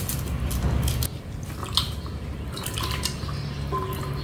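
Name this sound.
plastic packet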